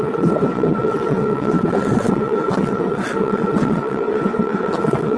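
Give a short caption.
A steady rumbling running noise with a constant high whine and scattered faint clicks, like a vehicle or train in motion.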